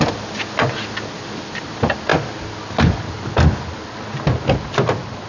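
Front doors of a BMW E46 3 Series saloon being unlatched and pulled open: a run of about a dozen sharp clicks and clunks, the two loudest near the middle.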